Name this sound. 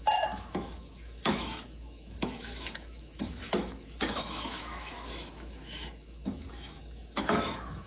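ladle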